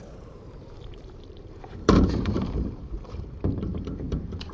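Canoe paddling: the paddle blades splashing and dripping in the water with small clicks and knocks, starting suddenly about two seconds in and picking up again near the end.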